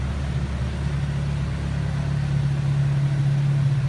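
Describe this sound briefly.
Morgan Plus 4's four-cylinder engine idling steadily, an even low hum.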